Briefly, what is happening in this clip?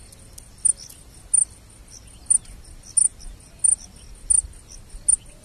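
Crickets chirping.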